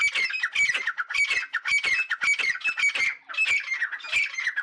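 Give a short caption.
Grey francolins calling.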